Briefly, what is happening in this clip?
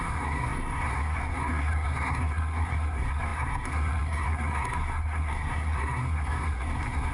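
Gilera Runner 180 scooter engine running steadily under way, with wind and road noise.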